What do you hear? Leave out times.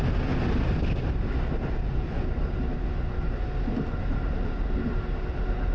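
Running noise of an electric train heard from inside the car.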